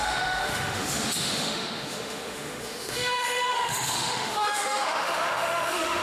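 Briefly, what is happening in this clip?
A basketball bouncing on a wooden gym floor during play, with players' shouts and calls echoing in a large sports hall.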